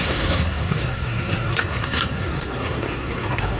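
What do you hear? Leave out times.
Close-miked eating sounds: scattered mouth clicks and smacks as a man chews grilled fish and grilled bamboo shoot.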